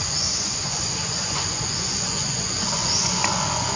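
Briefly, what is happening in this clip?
A chorus of forest insects.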